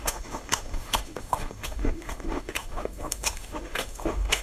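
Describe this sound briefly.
Close-miked chewing and biting of braised fatty beef: a continuous run of wet mouth smacks and small crunches, with three louder breathy mouth noises in between.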